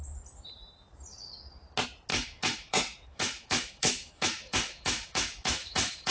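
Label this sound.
tool strikes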